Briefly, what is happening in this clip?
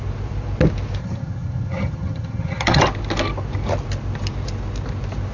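Laptop case and circuit board being handled and fitted together on a desk.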